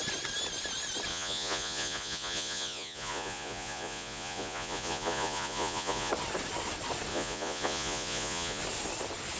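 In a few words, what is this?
electric planer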